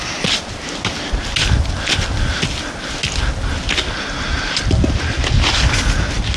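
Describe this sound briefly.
Gloved hands scraping and digging wet soil and snow out of a trap bed, with many small clicks and knocks of pebbles and of a steel foothold trap being handled and set into the hole.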